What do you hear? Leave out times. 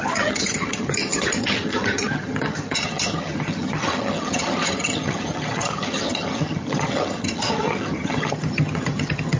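Scattered light metallic clinks and ticks of a steel spanner working the nuts and bolts of a twin-cylinder air compressor pump during reassembly.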